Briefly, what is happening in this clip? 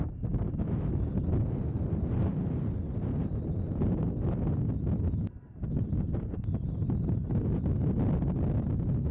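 Heavy, gusty wind buffeting on the microphone is the loudest sound throughout.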